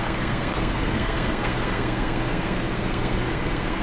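A handful of faint, irregularly spaced computer mouse clicks over a steady background hiss and low hum.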